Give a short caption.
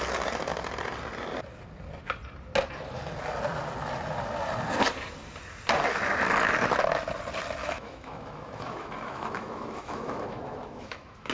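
Skateboard wheels rolling over brick paving, with sharp clacks of the tail popping and the board landing.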